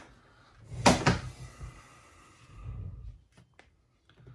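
Handling noise of small parts and tools on a workbench: one sharp knock about a second in, a dull rub around three seconds, and a few light clicks near the end.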